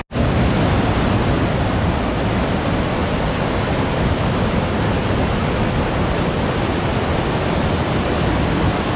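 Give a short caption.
Kilkila waterfall and its rapids in heavy flow: a steady, loud rush of falling water.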